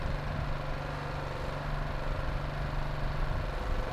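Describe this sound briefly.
Honda single-cylinder engine of an Allett Kensington 20H cylinder (reel) mower running steadily just after being started.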